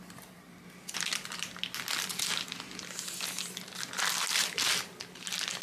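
Plastic bag full of white bean paste crinkling as it is handled and the paste is pressed flat inside it. The crinkling starts about a second in and comes in irregular bursts, loudest a little past the middle.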